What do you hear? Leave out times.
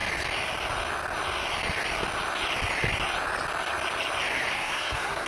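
Small handheld butane torch hissing steadily as its flame heats a knife blade to detemper it.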